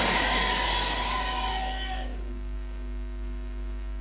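A congregation's loud crowd response to the preacher's declaration, a mass of voices that fades away over about two seconds, leaving a steady electrical mains hum on the recording.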